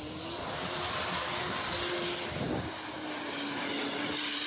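Small off-road 4x4 SUV's engine held at high revs, one steady note rising slightly, with wheels spinning and throwing mud and gravel. A low thud comes a little under three seconds in.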